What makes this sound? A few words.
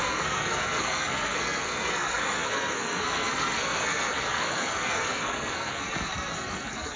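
rain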